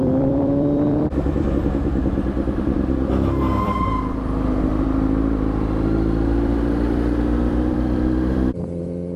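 Kawasaki Z900's inline-four engine running under way in traffic, its pitch rising slowly as it pulls. A brief higher tone sounds about three and a half seconds in, and the sound turns duller near the end.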